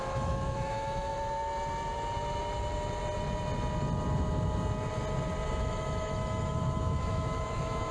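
72-volt electric motor of an E-Ride Pro SS dirt bike whining under power, its pitch climbing slowly as the bike gathers speed, over a steady rush of wind on the microphone.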